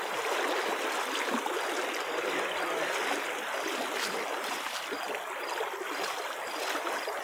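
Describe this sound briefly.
Shallow river running over a stony bed.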